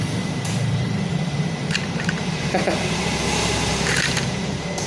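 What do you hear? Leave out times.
A steady low hum throughout, with a few light clicks and taps as a small plastic model car is handled and turned over.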